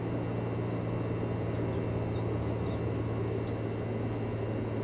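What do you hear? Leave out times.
A steady low mechanical rumble with a constant hum.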